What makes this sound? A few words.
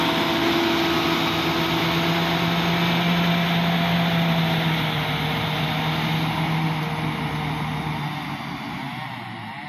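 motor grader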